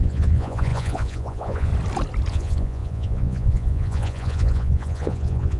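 Wind rumbling on the microphone aboard a small open boat on choppy water, with scattered splashes and knocks against the hull.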